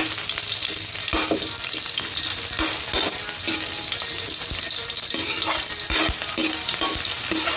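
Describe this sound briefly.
Garlic and onion sizzling in hot oil in a metal wok, with a steady hiss. A metal spatula scrapes and taps against the pan as the food is stirred, making many short clicks.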